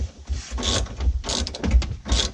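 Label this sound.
ratchet wrench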